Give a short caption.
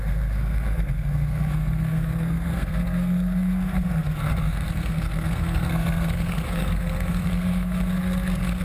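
Caterham Classic's engine pulling hard on track, heard from the open cockpit with wind and road noise. Its note climbs steadily, dips briefly several times, and climbs again as the car is driven round the lap.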